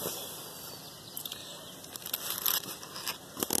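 Large zucchini leaves rustling and scraping as they are pushed aside by hand, close to the microphone, with scattered crackles that bunch up just before the end.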